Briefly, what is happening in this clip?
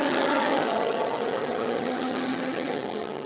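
A Ferrari 458's V8 and a snowmobile accelerating hard from a standing start.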